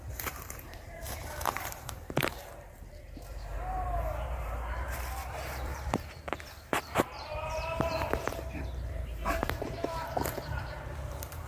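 Distant voices calling, with several sharp clicks close by over a low rumble. The loudest clicks come about two seconds in and again just past the middle.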